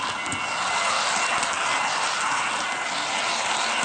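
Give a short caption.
HO-scale model train with an onboard camera car running along the track: a steady rolling rush of small wheels on rails and motor noise.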